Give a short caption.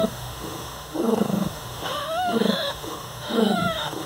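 Mother cat purring while nursing newborn kittens.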